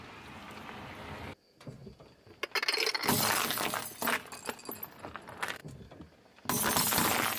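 Car tyre rolling over and crushing objects on asphalt: the squashed remains of a melon at first, then, after a sudden break, water-bead stress balls and small plastic items, in two long spells of loud cracking, crackling and clinking.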